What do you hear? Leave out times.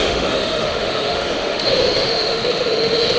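Go-kart engine running hard, its note rising and falling with speed.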